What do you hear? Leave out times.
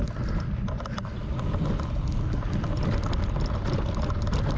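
Mountain bike riding fast down dry dirt singletrack: a steady rumble of tyres over the dirt with constant small rattles and knocks from the bike, and wind buffeting the camera microphone.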